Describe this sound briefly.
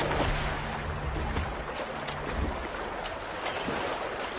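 Rushing river water with scattered small splashes.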